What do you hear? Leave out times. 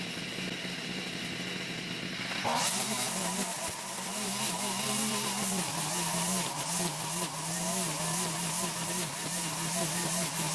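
Petrol string trimmer (weed eater) engine running at high speed while its line cuts overgrown grass.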